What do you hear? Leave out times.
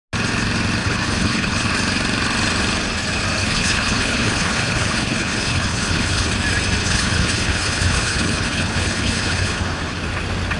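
ATV engine running as the quad is ridden along a dirt track, heard from the rider's seat.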